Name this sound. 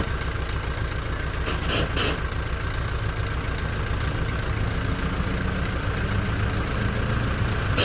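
diesel engine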